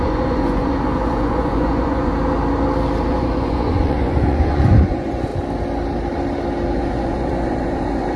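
A motor vehicle's engine running steadily with a low hum, and a short low thump about four and a half seconds in.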